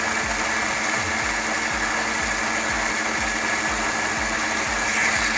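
Electric mixer grinder with a stainless-steel jar running at a steady speed, blending oats, seeds, dry fruit and peanut butter in water into a smooth drink.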